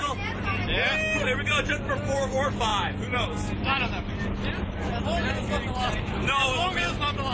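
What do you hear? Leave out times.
Steady drone of a small jump plane's engine heard from inside the cabin, with voices of the people aboard chatting over it, the words not clear.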